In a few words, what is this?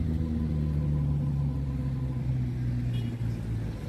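traffic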